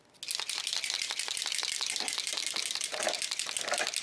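Silver leafing paint pen shaken hard, starting about half a second in, with a fast, steady clicking rattle, to get the ink into its dry tip.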